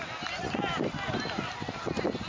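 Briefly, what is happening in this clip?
Indistinct voices of players and spectators calling out and talking, several overlapping, with no clear words.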